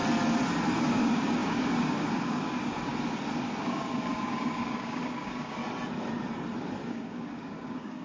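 Modified Goped's reed-valve 63 cc two-stroke engine with an expansion-chamber pipe, running at high revs, then easing off, its sound fading steadily toward the end as the scooter slows.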